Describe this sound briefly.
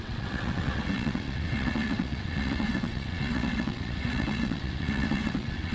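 ÖBB Railjet passenger train passing over a level crossing. The sound builds.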